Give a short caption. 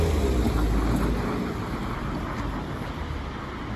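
A car driving past across a railway level crossing.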